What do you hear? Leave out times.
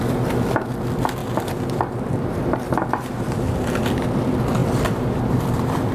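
Scattered light clicks and clinks of plates and serving utensils, with some crinkling of plastic wrap, as buffet platters are uncovered and arranged on a counter, over a steady low hum.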